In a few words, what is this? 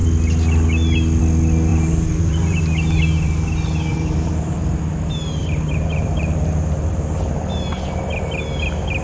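outdoor ambience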